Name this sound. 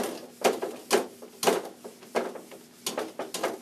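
whiteboard eraser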